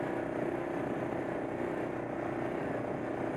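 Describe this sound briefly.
ATV engine running steadily while riding along a gravel trail, its drone holding an even pitch with no revving.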